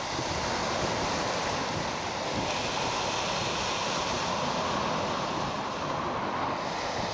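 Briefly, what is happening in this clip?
Lake Ontario waves breaking and washing over a rocky rubble shoreline.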